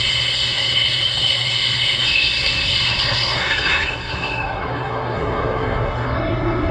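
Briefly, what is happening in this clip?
Metal lathe taking a 50-thou-deep cut on a large metal faceplate blank. The cut gives a high ringing screech over the hum of the running lathe.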